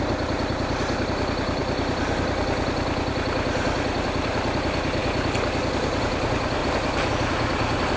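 Honda NC700X motorcycle's parallel-twin engine idling steadily.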